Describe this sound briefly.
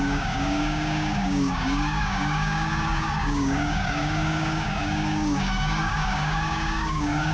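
BMW E36 328i's M52B28 straight-six, heard from inside the cabin, revving up and dropping back over and over while the car is drifted, with tyres skidding and squealing.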